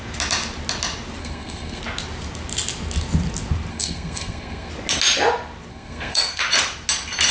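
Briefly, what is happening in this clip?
A spoon scraping the peel off a knob of fresh ginger root.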